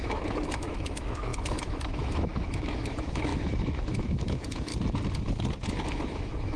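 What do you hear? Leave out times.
Mountain bike rolling fast down a rocky dirt trail: tyres on dirt and loose rock under a steady low rumble, with frequent clatter and knocks from the bike over bumps.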